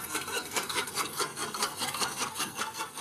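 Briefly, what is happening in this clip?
Old camel-driven chaff cutter running.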